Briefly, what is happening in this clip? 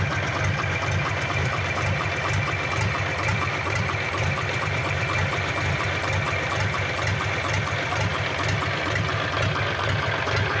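Freshly rebuilt Mitsubishi Fuso D16 diesel engine, out of the truck, running steadily at idle.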